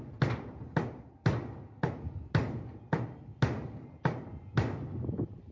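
Steady hammering, about two blows a second, with a short ring after each blow: nailing down the foot of a satellite dish stand on a sheet-metal roof.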